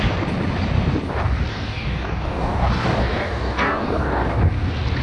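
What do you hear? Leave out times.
Airflow buffeting the microphone of a camera carried on a flying paraglider pilot: a steady, rough low rumble.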